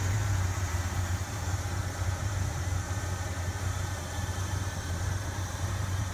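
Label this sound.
car engine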